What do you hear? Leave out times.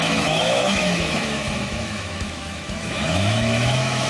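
Jeep Wrangler YJ engine revving under heavy load as it drives through deep mud, the pitch climbing in two surges.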